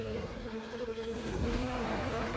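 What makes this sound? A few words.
car engine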